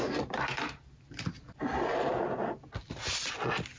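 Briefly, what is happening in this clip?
A run of knocks, clicks and short rustling noises from objects being handled in a small room.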